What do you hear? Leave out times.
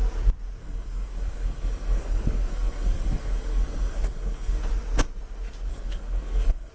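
Steady low rumble of wind buffeting the microphone on a ship's open deck, under a faint steady hum.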